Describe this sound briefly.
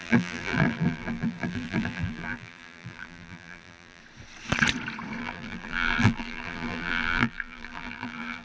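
Surf water rushing and slapping against a surf kayak's hull and paddle blades, heard close up at the bow.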